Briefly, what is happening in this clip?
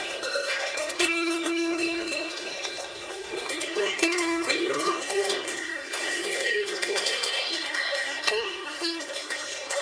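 Many cowbells ringing on a herd of grazing cows, overlapping clanks and rings at many different pitches.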